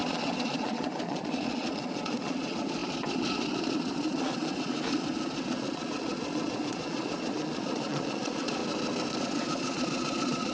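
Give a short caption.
1-inch scale Burrell live steam model traction engine running, its single-cylinder steam engine working steadily.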